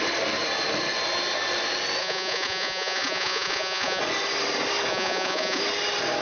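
Electric hand mixer running at a steady speed, its twin beaters whisking eggs and sugar in a plastic bowl toward a stiff foam. A constant high motor whine sounds over the churning of the beaters.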